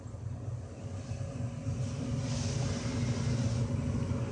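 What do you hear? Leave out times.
Trane XE80 80% gas furnace running, burners firing and blower on: a loud, steady low rumble with a faint steady hum over it. The furnace is running way too hot, its temperature rise far above range, which the technician puts down to restricted airflow from a plugged filter.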